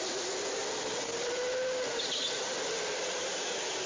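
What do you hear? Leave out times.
Go-kart motor running at speed, a steady whine whose pitch rises and falls as the kart speeds up and slows through corners.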